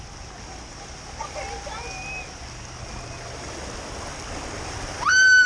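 Water and rider rushing down a water slide, a steady hiss of running water and spray. Near the end a loud high-pitched yell is held for about half a second.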